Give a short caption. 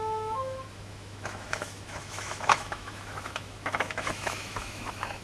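Paper instruction sheet rustling and crinkling as it is handled and folded, with scattered light taps and plastic rustles from the bag of kit parts.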